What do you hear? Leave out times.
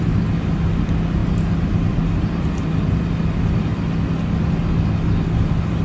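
A steady low kitchen hum.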